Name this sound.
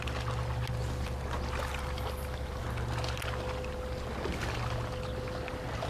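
boat motor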